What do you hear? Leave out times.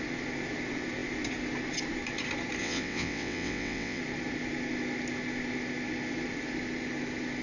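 Steady machine hum.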